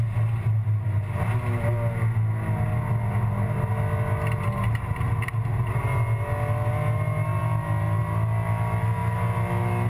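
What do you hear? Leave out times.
Alfa Romeo 156 GTA race car's engine heard from inside the cockpit, running hard under acceleration. Its pitch climbs through the gears.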